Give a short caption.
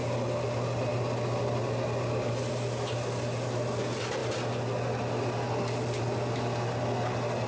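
Sunfish pieces and vegetables sizzling as they are stir-fried in a wok over a steady low roar from the burner.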